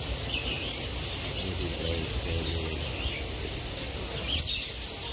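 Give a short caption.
Assorted birds chirping and calling, short high calls scattered throughout.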